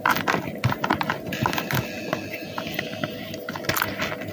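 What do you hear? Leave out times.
Blocks of gym chalk crumbled and crushed by hand: irregular soft crunches and crackles, with loose chalk powder rustling between them.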